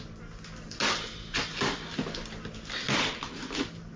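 A scraper jabbing and dragging at the taped cardboard of a scooter deck box to cut it open: a handful of short, sharp scrapes, the loudest about three seconds in.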